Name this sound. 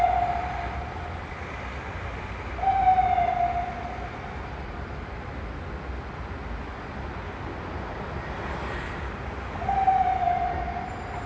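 ambulance siren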